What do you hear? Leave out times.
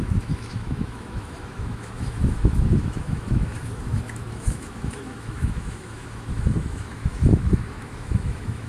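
Wind blowing across a phone's microphone, rumbling in irregular gusts over a faint steady hiss.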